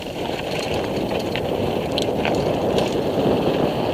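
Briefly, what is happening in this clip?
Mountain bike rolling down a rocky dirt trail.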